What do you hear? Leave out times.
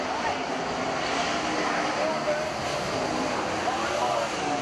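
A pack of sprint cars racing on a dirt oval, their V8 engines revving up and down in many overlapping, gliding pitches without a break.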